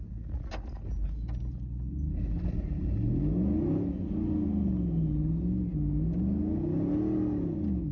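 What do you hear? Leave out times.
GMC Yukon's V8 engine working at low speed as the truck crawls over boulders, heard from inside the cab.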